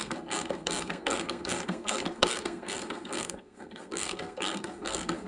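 PROMAKER 1/2-inch drive ratchet clicking in rapid, regular strokes as it drives a hex-head screw into wood, with a brief pause a little over halfway through.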